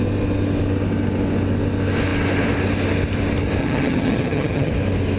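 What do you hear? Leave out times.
Snowmobile engine running steadily at cruising speed, heard from on the machine just behind its windshield.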